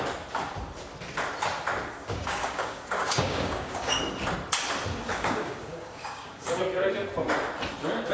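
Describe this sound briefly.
Table tennis ball clicking back and forth between bats and table top in rallies: quick, irregular sharp knocks.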